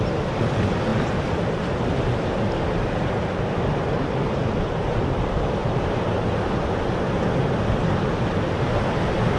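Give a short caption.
Ocean surf.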